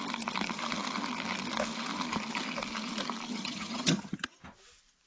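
Hand-cranked mixing jar being turned steadily, its gears whirring and the liquid inside churning and sloshing. About four seconds in a sharp knock sounds and the churning stops.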